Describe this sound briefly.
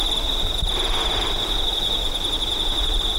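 Night insects trilling in one steady high pitch without a break, with faint rustles and a few soft knocks now and then.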